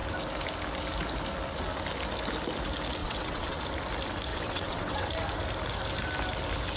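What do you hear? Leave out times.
Batter-coated salmon belly strips sizzling as they shallow-fry in hot oil in a pan.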